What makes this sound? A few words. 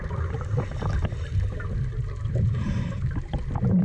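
scuba bubbles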